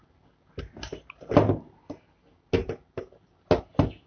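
Handling noise from a 3110 tripod being pulled out of its cloth carry bag: about six sharp knocks and clunks of its aluminium legs and plastic leg clamps, with a longer rustle of the bag near the middle.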